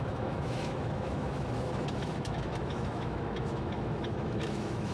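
Motorhome on the move, heard inside the cab: a steady low engine and road rumble, with a few light clicks in the middle.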